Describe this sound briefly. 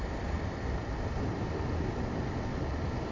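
Motorcycle riding at a steady cruise: an even, steady low rumble of engine and wind noise with no change in speed.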